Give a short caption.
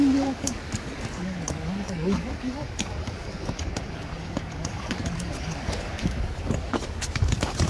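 Irregular light taps and slaps on wet wooden boards, the sound of freshly caught mullet flopping on a boardwalk. Faint voices are heard in the background.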